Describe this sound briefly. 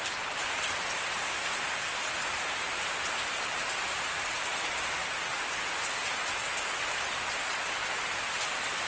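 Steady rain falling on a lawn, leaves and puddles: an even hiss with occasional faint drop ticks.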